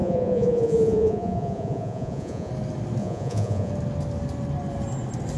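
Keikyu 600 series electric train heard from inside the car: the motor whine falls slowly in pitch as the train slows, over a steady rumble of wheels on track.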